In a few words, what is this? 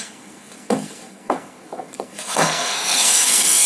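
drill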